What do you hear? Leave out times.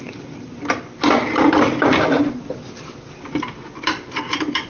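Small clicks, taps and light metal rattles of a restored pressed-steel Tonka toy jeep being handled and its parts moved.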